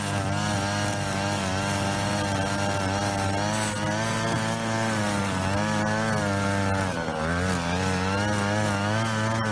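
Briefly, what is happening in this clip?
25cc gas string trimmer running at high throttle while cutting grass. Its engine note dips and recovers several times as the line meets the grass.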